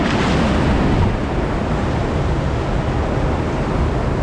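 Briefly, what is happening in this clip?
Steady rush of churning whitewater in a river rapids ride channel, heard from aboard the raft, with wind buffeting the microphone.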